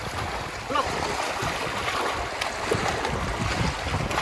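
Small sea waves lapping and splashing around shoreline rocks, a steady wash of water. A short, faint cry is heard about a second in.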